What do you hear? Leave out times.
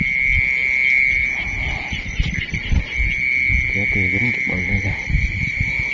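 Field insects trilling in one steady, high-pitched chorus, with scattered low thumps and rustles underneath.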